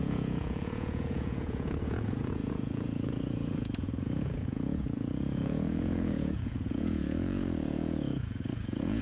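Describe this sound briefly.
Four-stroke single-cylinder enduro motorcycle engine on the move, its pitch rising and falling as the throttle is worked on a slow, leaf-covered forest trail.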